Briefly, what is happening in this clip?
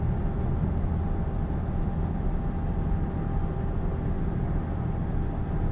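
Steady drone of a lorry's engine and tyre noise heard inside the cab while cruising on the motorway.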